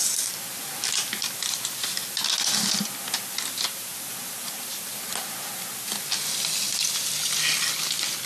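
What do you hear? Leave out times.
Crinkling of the foil wrapper of a freshly cut-open pack of 1991-92 Upper Deck basketball cards as the stack of cards is pulled out.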